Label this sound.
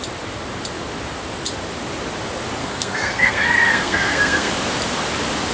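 pruning shears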